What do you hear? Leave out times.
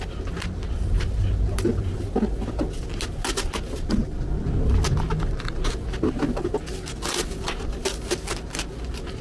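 Irregular handling noise of hand work on a PC case panel and its vinyl skin: scattered sharp clicks and taps with soft rustling.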